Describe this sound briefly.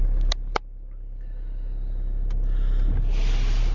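A car heard from inside the cabin.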